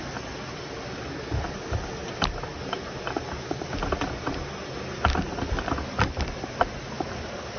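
Scattered small clicks and knocks from handling close to the microphone, over a steady background hiss. The knocks are thickest between about one and a half and seven and a half seconds in.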